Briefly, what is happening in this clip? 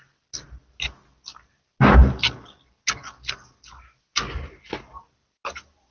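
Close-miked eating of crisp fried gourami by hand.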